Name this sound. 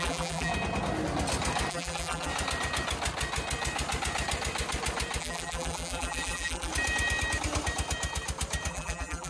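diesel engine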